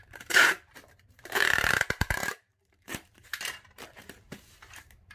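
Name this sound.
packing tape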